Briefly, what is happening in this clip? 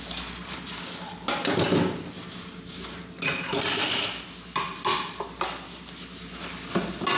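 Dishes, metal pots and cutlery clattering and clinking as they are washed by hand at a kitchen sink and stacked in a dish rack. The clatter comes in irregular bursts, busy for the first two-thirds.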